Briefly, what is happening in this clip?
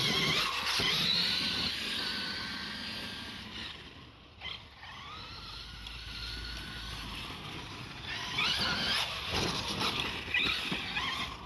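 Traxxas E-Revo electric RC monster truck driving on a dirt track: its motor and gearing whine rises and falls in pitch with the throttle, growing louder as it comes close. A few sharp knocks come through along the way.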